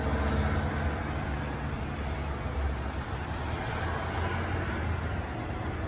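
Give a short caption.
Road traffic with heavy diesel truck engines running close by, their low hum rising and falling as vehicles pass.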